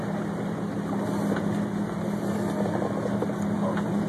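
Electric boat with a Bedini window-motor drive cruising slowly, at about 3 mph on 6 volts: a steady low hum over a constant rush of water and wind noise.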